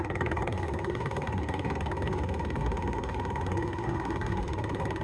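Small 12-volt electric fuel pump running steadily, a fast even ticking buzz, as it pumps diesel through a hose into a generator's fuel tank. About a second in its tone shifts slightly lower, then it runs on unchanged until it cuts off suddenly.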